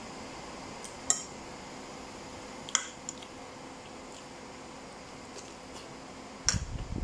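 Metal spoon and fork clinking against a ceramic bowl: three sharp clinks, about a second in, about three seconds in and near the end, the last one followed by a short low rumble of handling or chewing.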